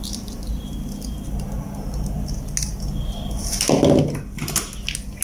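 Small clicks and taps of a plastic car remote key and hand tools being handled on a workbench, with a louder clatter of tools about three and a half seconds in. A low steady hum runs underneath.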